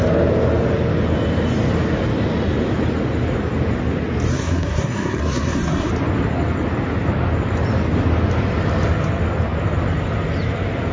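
Steady low rumble of outdoor ambience, with a few brief high hisses about four and a half seconds in.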